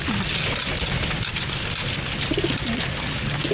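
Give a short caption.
Racing pigeons cooing in a crowded wire crate.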